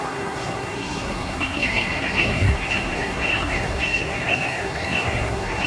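Background birdsong: several small birds chirping in quick high notes, with a high note repeated many times over from about one and a half seconds in, over a low outdoor hum.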